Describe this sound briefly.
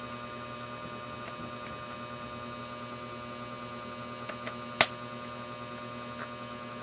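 Steady electrical mains hum with a stack of buzzing overtones.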